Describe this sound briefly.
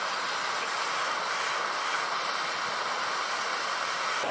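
Handheld gas torch burning with a steady rushing noise while it heats a small steel vise's jaw to red heat.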